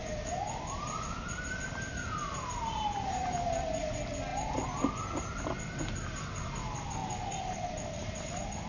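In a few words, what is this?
siren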